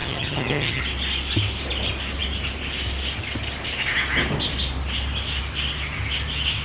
National Museum of Prehistory, Taitung City - Birdsong
Birdsong, Traffic Sound, Very hot weather
Zoom H2n MS+ XY